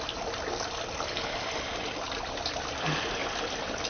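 Tiered garden fountain splashing and trickling steadily.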